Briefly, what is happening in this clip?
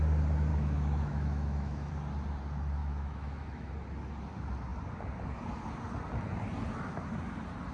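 Car traffic on a city street.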